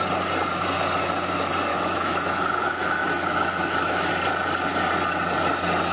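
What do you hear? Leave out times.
Truck-mounted borewell drilling rig running steadily under load: a steady engine drone, with muddy water gushing and splashing out of the borehole around the drill pipe.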